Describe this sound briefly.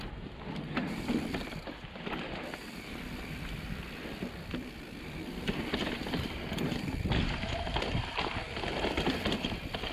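Mountain bike ridden along a dirt singletrack: tyres rolling over dirt and roots, with the bike knocking and rattling over bumps, and wind rumbling on the camera microphone.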